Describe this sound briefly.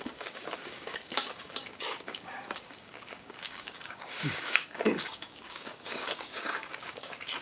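Forks clinking and scraping on plates amid the chewing and noodle slurping of several people eating pancit canton and fried chicken.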